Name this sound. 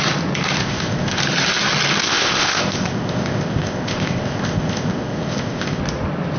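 plastic bag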